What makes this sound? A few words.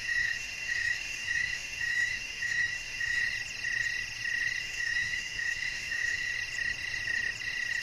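cricket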